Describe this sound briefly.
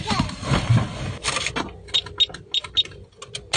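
Car keys rattling and clicking in a Mitsubishi's ignition lock.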